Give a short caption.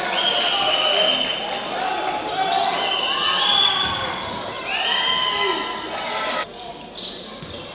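Live sound of a basketball game in an arena: the ball bouncing on the hardwood court and short, high sneaker squeaks, with voices echoing in the hall. The sound changes abruptly a couple of times where plays are cut together.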